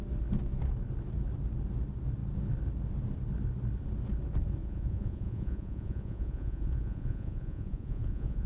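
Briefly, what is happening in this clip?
Steady in-cabin engine and road rumble of a 1996 Mitsubishi Lancer 1.3 under way.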